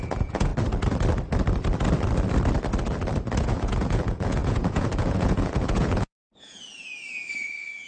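Dense string of firecrackers and fireworks going off, rapid pops crowding one another. About six seconds in it cuts out for a moment, then a whistling tone falls in pitch and levels off, twice.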